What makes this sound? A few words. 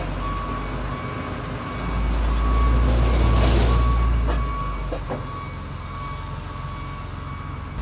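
wheel loader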